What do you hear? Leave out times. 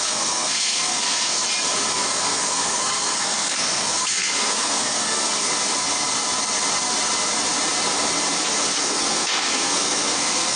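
Coal forge running with a steady rushing hiss of fire and air.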